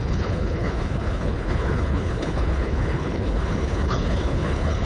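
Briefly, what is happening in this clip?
R188 subway train running into an elevated station on the 7 line.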